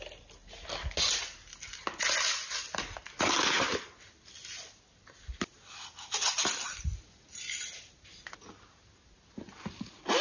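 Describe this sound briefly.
Irregular rustling, crinkling and tapping of plastic packets, cases and a shaker bottle being handled, squeezed and shaken, with glitter and sequins falling into a glass dish of clear slime. The sounds come in separate short bursts with a few sharp clicks among them.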